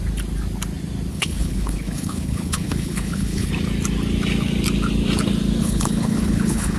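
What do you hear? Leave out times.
Close-up chewing of boiled pig stomach: wet mouth clicks and smacks as the chewy meat is bitten and worked.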